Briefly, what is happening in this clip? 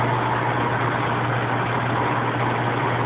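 Aquarium pump running, a steady low hum with an even hiss over it.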